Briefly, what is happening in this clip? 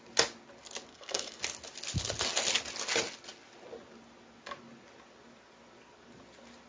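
Thin plastic wrap crinkling and tearing as it is pulled off a clear hard-plastic camera case, with sharp clicks from the case. A few clicks come first.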